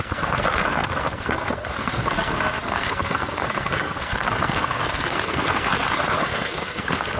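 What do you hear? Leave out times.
Steady rushing wind and road noise from a moving vehicle, heard from inside it.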